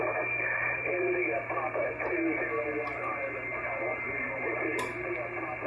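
Single-sideband CB voice traffic from distant stations on 27.385 MHz, received on an Icom IC-746 transceiver: thin, narrow-band speech with a steady low hum and a faint steady whistle under it. A sharp click sounds about four and a half seconds in.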